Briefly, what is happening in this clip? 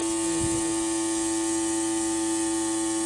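Solar-powered 12-volt DC spray pump running at a steady speed with an even hum, with the hiss of the nozzle throwing a fine spray.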